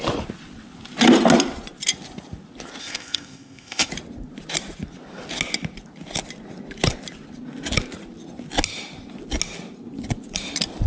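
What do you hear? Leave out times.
Hoof knife paring dry horn from a horse's sole.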